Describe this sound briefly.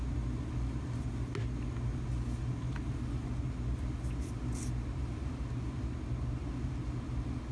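A steady low room hum.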